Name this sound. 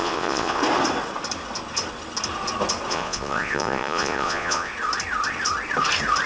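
car alarm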